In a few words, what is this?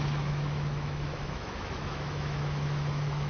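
ocean waves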